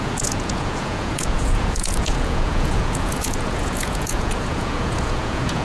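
Fingers cracking and peeling the brittle shell off a small nut: a scatter of short sharp cracks and crackles for a few seconds, the loudest about one and a half seconds in, over a steady hiss.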